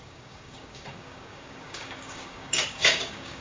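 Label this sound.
cutlery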